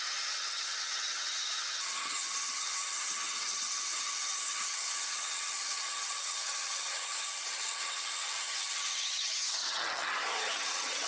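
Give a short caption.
Steady high-pitched jet turbine whine and hiss on an airfield apron, with a thin steady tone riding on top.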